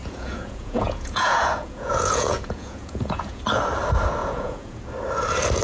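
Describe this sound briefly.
A person slurping spicy broth from a spoon.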